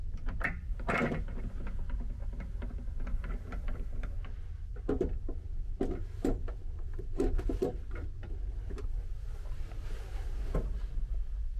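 Knocks, clicks and rustling from climbing into a plastic capsule-hotel sleeping pod, with the loudest knocks around the middle, over a steady low hum.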